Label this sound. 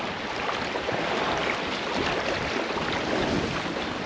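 surf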